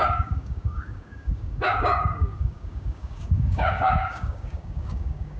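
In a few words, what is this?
dog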